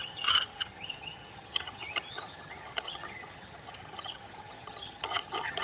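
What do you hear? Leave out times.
Light clicks and taps of a metal operating arm being handled and fitted onto the shaft of an automatic coop door opener, with birds chirping faintly.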